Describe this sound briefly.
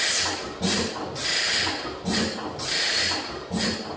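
15 hp Fairbanks Morse Type N engine being turned over by hand at its flywheel.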